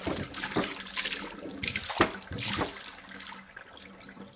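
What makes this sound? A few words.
water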